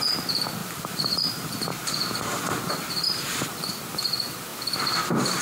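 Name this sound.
cricket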